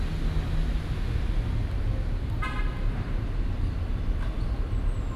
錦安公園, Lishui St., Da’an Dist., Taipei City - in the Park
in the Park, Bird calls, traffic sound, Distance came the sound of construction